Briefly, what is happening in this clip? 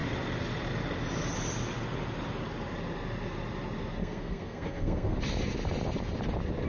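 Sumitomo 350 tracked excavator's diesel engine and hydraulics running under load as it digs and swings.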